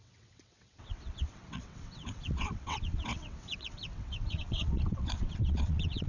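Young chicks peeping in many quick, short, high chirps over a pig's low grunting, starting about a second in.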